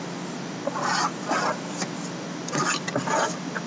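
Shrink-wrapped cardboard hobby box of hockey cards being handled and shifted on a wooden desk: a few soft rustles and scrapes, with one sharp knock about three-quarters of the way through.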